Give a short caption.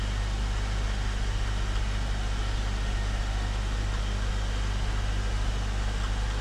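Steady low hum with an even hiss over it: background room noise, unchanging throughout.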